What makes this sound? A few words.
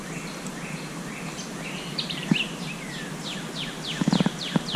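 footsteps in water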